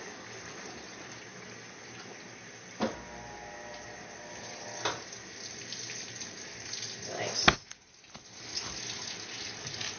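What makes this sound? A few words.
washing machine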